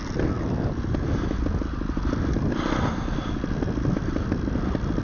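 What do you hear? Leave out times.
Two-stroke 300 cc enduro motorcycle engine running at low revs with small throttle changes as the bike crawls over rough ground.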